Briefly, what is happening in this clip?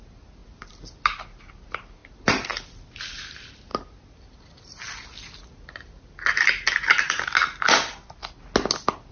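Small plastic sequin-and-glitter cases being handled and opened: sharp plastic clicks and snaps.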